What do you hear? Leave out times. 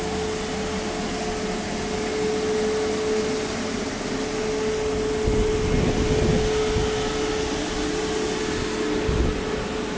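A machine running steadily: a constant hum with one held mid-pitched tone over a low rumble.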